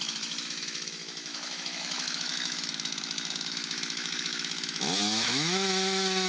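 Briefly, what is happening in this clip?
Two-stroke chainsaw idling.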